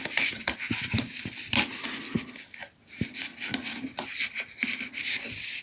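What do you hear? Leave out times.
Cardboard perfume sample cards and packaging being handled.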